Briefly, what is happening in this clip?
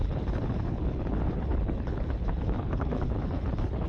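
Steady wind rumble on the microphone of an externally mounted camera, from the propeller wash of a light aircraft taxiing with its engine running.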